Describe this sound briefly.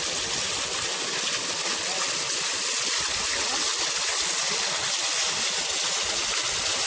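Steady rushing hiss of flowing water, from clarified sewage water being pumped up onto the media bed of a soil biotechnology treatment plant, with an uneven low rumble underneath.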